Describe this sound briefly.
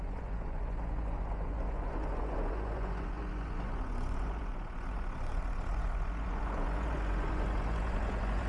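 Case 75XT skid steer's diesel engine running as the machine is driven and manoeuvred, its pitch dropping and rising several times with throttle and load.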